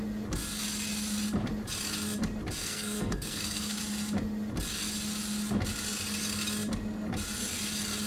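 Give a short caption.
Dot-matrix printer printing.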